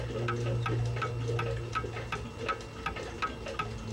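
Brass mechanical clock movement ticking steadily, a bit under three even ticks a second: the escapement of a running clock.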